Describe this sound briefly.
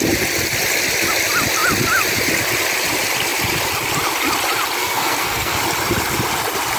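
Floodwater flowing, a steady rush and gurgle of muddy water spilling over fields and a track.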